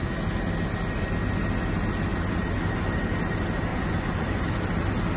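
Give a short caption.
Helicopter cabin noise.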